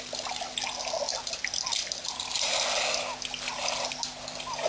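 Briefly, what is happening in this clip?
Elephant drinking at a waterhole.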